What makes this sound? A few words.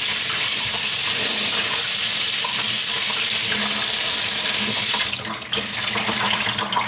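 water tap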